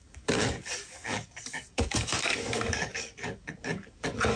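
Irregular close-up rustling, scratching and light clicking of jute twine being handled and wrapped around the stem of a pine cone.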